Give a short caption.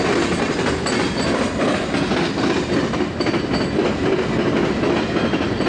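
Freight train cars rolling past close by: a steady rumble with the clickety-clack of steel wheels over rail joints.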